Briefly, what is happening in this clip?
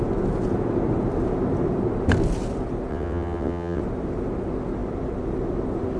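Steady road and tyre rumble inside the cabin of a Lexus RX 450h hybrid driving on an expressway, with a few scattered clicks and knocks.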